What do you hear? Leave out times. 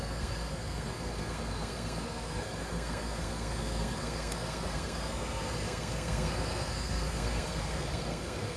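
Carrier rooftop air-conditioning unit running, its compressor and condenser fan making a loud, steady whooshing hum that is heaviest in the low end.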